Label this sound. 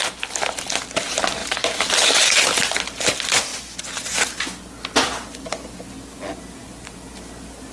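padded envelope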